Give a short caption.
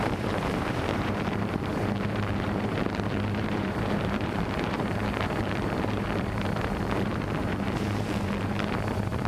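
DJI quadcopter drone's motors and propellers running in flight, a steady low hum heard from the camera carried on the drone, with wind rushing over the microphone.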